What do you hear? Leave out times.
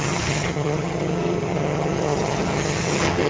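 Demolition derby car engines revving hard as the cars shove against each other, the engine note rising and falling.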